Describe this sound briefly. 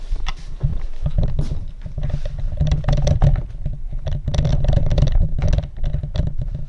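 Handling noise as the camera is fitted back into its clamp on a tripod stand: loud rubbing rumble broken by many clicks and knocks.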